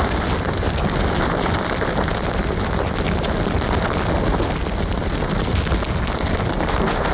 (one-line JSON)
{"title": "Wood ants nest, Vogelsang, Zehdenick, Germany - Wood ants explore contact mics placed on their nest", "date": "2021-08-25 15:57:00", "description": "Wood ants build impressively mountainous nests from forest debris. From it their paths into the surrounding forest radiate outwards in constant activity. Many immediately seethe over objects in the way, e.g. contact mics gently placed on their nest, which they quickly decide are no threat.", "latitude": "53.06", "longitude": "13.37", "altitude": "57", "timezone": "Europe/Berlin"}